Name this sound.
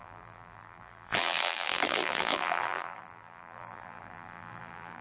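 rifle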